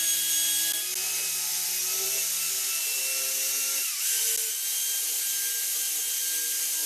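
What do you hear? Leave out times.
Electric angle grinder with a flap disc grinding down welds on steel brackets.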